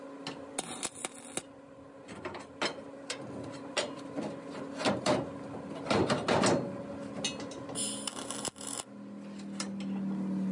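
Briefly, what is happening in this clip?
Wire-feed (MIG-type) welder laying tack welds on steel bar.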